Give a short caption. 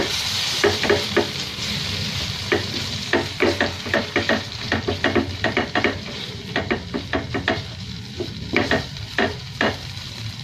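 A wooden spatula scraping and knocking against a non-stick frying pan as chili paste and sliced onions are stirred in hot oil, over a light sizzle.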